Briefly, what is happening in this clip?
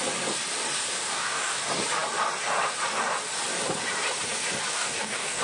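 High-pressure washer lance spraying water onto a car's rear bumper, side panels and wheel: a steady, unbroken spray noise.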